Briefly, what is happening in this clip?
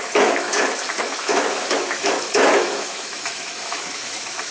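Pathir pheni pastry deep-frying in hot oil in a small kadai: sizzling and crackling.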